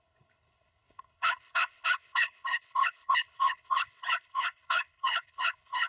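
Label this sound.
turkey call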